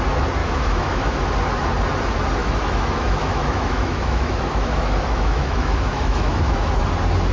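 Strong dust-storm wind blowing steadily and buffeting the microphone with a deep rumble, with highway traffic mixed in.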